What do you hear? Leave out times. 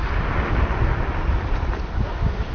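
Wind buffeting the microphone of a moving electric scooter, over a low road rumble.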